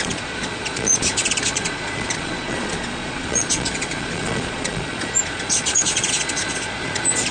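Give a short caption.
Ruby-throated hummingbirds squeaking and chipping around nectar feeders.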